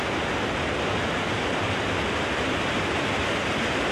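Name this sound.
wind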